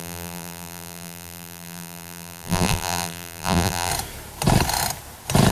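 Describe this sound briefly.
Small two-stroke chainsaw being pull-started on full choke.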